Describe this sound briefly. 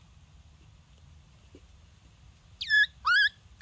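A baby monkey calling in short, high cries, each rising in pitch and coming in sets of about three. A few sharp clicks fall between the later sets.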